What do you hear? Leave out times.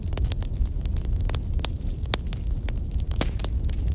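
Wood fire in a fireplace crackling: frequent small, irregular pops and snaps over a low, steady rumble of the flames.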